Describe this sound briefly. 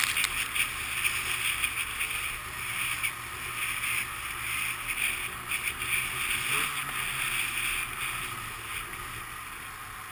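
Snowmobile running as it rides down a snowy slope, with a steady hiss of snow and wind over the engine, getting gradually quieter.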